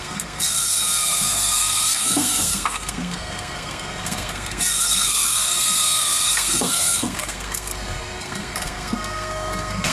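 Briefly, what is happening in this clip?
Palax KS 35 firewood processor running.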